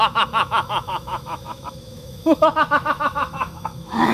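A person laughing in rapid, even 'ha-ha-ha' pulses, in two runs with a short pause between them; near the end a long, drawn-out voice begins.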